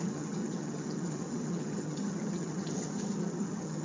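Steady low background hum of room noise, with a few faint clicks of chewing.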